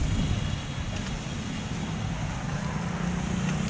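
Road traffic running past, a steady low rumble, with an engine hum growing louder about halfway through.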